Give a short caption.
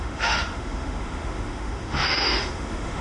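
A man's heavy breathing close to the microphone: four hard breaths, the third the loudest, as he strains against a large catfish on rod and reel.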